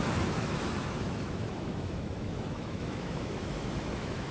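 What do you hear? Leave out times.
Ocean surf breaking on a beach: a steady rush of waves over a low rumble.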